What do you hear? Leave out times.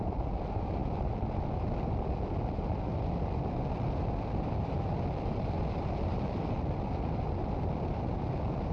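Caterham 7's 1.6-litre Rover K-series four-cylinder engine driving hard up a hill climb course, heard from an onboard camera on the open car, its note drifting up and down under a steady loud rush of noise.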